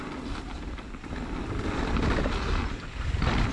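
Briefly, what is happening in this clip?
Mountain bike riding fast down a dirt trail.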